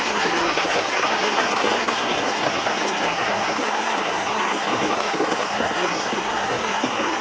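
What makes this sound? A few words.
creek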